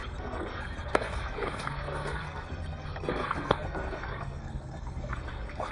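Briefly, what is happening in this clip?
Water splashing and sloshing in irregular bursts around a landing net as a hooked pike is drawn in and netted.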